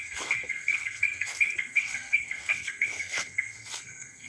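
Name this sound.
bird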